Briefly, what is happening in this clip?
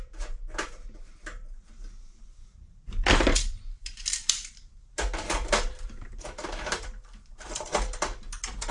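Hand tools clicking and clattering against a small space heater during reassembly.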